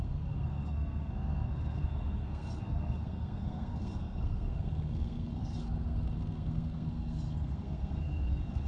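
RC rock crawler's electric motor and gear drivetrain whirring as it crawls over an obstacle, the pitch rising and falling with the throttle, with a few sharp ticks of the tyres and chassis against rock.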